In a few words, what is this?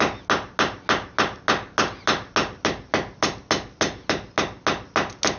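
hammer on anvil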